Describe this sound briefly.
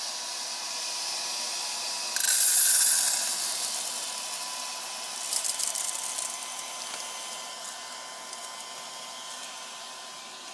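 West Bend Poppery hot-air popcorn popper's blower running steadily, roasting green coffee beans.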